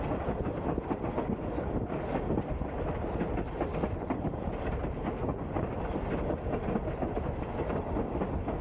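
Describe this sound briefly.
Narrow-gauge steam train running steadily, heard from a moving coach: a continuous rumble of wheels on the rails with faint rail clicks, and wind on the microphone.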